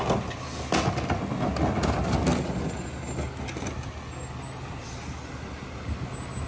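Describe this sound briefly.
Freightliner M2 garbage truck's diesel engine running.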